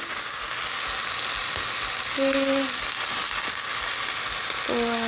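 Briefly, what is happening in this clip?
Scallops searing in oil in a hot pan, a steady sizzle, with a couple of light clicks from metal tongs.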